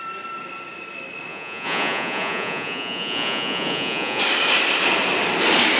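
New York City subway train pulling into the station: thin high squealing tones at first, then the train's running noise swells sharply about one and a half seconds in and grows louder again about four seconds in.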